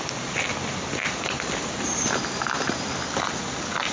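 Irregular footsteps on a path strewn with fallen leaves.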